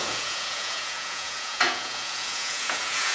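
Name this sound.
sizzling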